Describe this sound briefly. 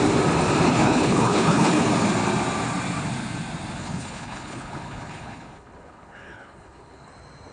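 Two coupled DB Class 430 electric multiple units passing at speed.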